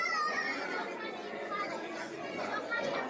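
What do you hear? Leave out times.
Young children's voices and the chatter of a crowd in a large hall.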